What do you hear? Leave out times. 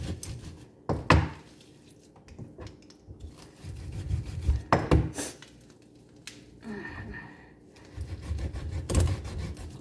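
Kitchen knife cutting raw chicken on a plastic cutting board: irregular knocks of the blade against the board.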